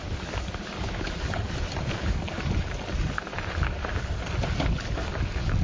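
Wind rumbling on the microphone while a mountain bike rolls along a dirt trail, with frequent short clicks and rattles from the bike.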